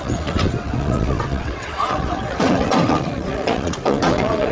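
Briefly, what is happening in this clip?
Indistinct men's voices calling out over scattered sharp knocks and clanks as a racehorse is pushed into a metal starting gate.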